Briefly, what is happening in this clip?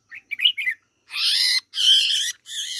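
Red-whiskered bulbul giving a few short chirps.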